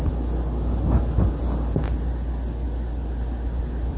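Background room noise: a steady high-pitched whine with a low hum beneath it, and one short click about two seconds in.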